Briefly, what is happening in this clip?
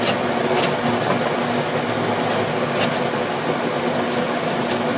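A sharp hand scraper scraping out a crack in a wooden easel support, in short irregular scratching strokes, over a steady low hum.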